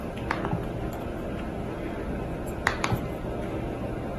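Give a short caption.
Button clicks of a Xiaomi projector remote control being pressed, about a dozen soft clicks spaced irregularly, several in quick pairs, over a low steady hum.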